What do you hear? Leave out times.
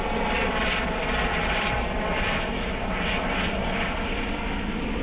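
Airbus H130 helicopter flying overhead with a Bambi bucket slung beneath, its turbine engine and rotor running steadily.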